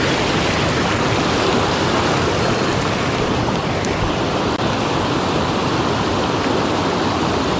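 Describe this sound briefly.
Small mountain stream rushing over rocks and little cascades, a steady, unbroken wash of water.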